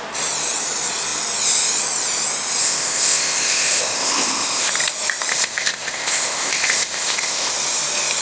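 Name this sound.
spray paint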